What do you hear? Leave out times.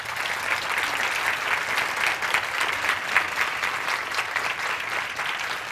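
A large audience applauding.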